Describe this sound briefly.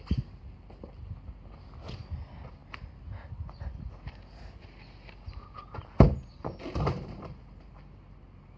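Scattered thuds and taps of a football being kicked and metal crutches planting on artificial grass.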